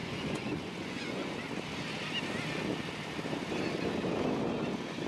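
Wind buffeting the microphone in a steady, uneven rumble, with a few faint bird calls over it.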